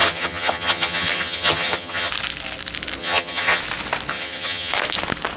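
Plastic bubble wrap crinkling and crackling in the hands as it is squeezed and pulled at to unwrap a small jar, with a sharper, louder crackle about five seconds in.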